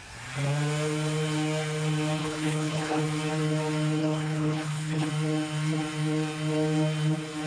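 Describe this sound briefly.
Handheld orbital sander running against a car door's painted panel, a steady humming drone.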